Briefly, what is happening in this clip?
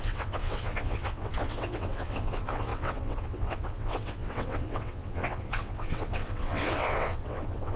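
Close-miked chewing and biting of a mouthful of mutton biryani eaten by hand.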